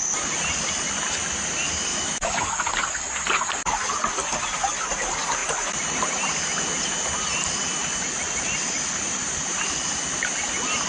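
Steady, high-pitched drone of insects, with a few faint short chirps over it.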